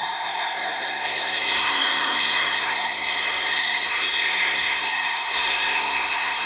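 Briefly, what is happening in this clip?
Small tile saw's motor running with a steady whine.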